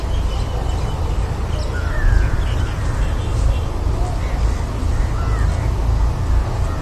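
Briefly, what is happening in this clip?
Birds calling outdoors: a scatter of short chirps and quick gliding calls, over a steady low rumble.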